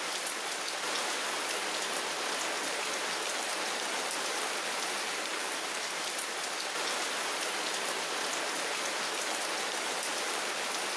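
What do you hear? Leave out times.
Heavy rain falling steadily, a dense hiss with the patter of single drops.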